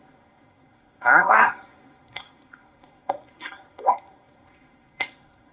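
African grey parrot vocalizing: one loud call with a rising end about a second in, followed by a scatter of soft clicks and short rising chirps.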